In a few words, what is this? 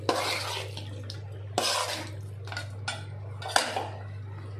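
spatula and pan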